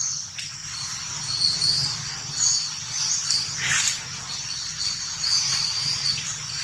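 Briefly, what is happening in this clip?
Forest ambience: a steady high-pitched insect drone with scattered short bird chirps.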